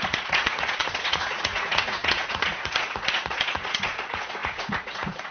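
Audience applauding: dense, rapid clapping that starts at once and tapers off near the end.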